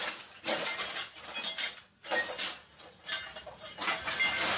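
Broken pieces of a smashed TV clinking and rattling in irregular clusters, with a short pause about two seconds in.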